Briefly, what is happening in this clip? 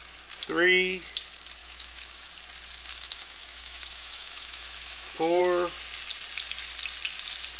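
Flour-dredged axis deer backstrap pieces frying in grease in a cast iron skillet.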